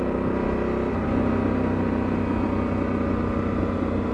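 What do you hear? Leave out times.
Motorcycle engine running at a steady cruising speed, with wind rushing past the helmet microphone.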